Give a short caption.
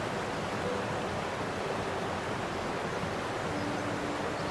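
Steady rushing water noise, even and unbroken.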